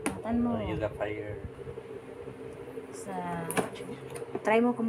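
A few sharp clicks of scissors snipping packaging and a cardboard box being handled, the loudest about three and a half seconds in, among people's voices.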